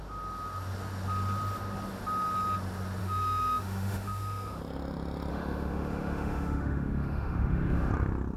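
Reversing alarm on a heavy earthmoving machine, five steady beeps about once a second over its engine running. A steady low rumble follows and cuts off suddenly near the end.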